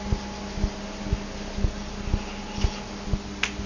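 A low steady hum with a soft low throb about twice a second, and one faint click about three and a half seconds in.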